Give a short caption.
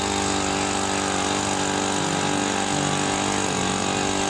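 Moki 2.10 single-cylinder glow-fuel two-stroke model aircraft engine running on a test stand during break-in. It is a loud, steady drone whose pitch shifts slightly now and then.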